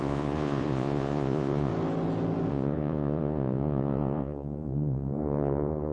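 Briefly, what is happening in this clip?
Supercharged drag boat engine running hard and steady.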